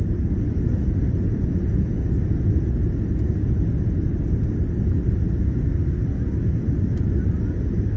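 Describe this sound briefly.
Airliner cabin noise after takeoff: the engines and rushing air make a steady low rumble that does not change.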